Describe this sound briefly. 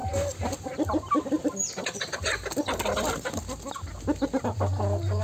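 A flock of free-range chickens clucking and calling continuously, many short overlapping calls from several birds at once.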